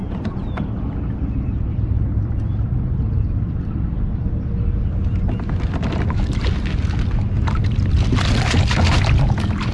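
Water splashing and dripping from a landing net with a pike in it as it is worked and lifted out of the water beside a kayak, with a loud burst of splashing about eight and a half seconds in. A steady low rumble runs underneath.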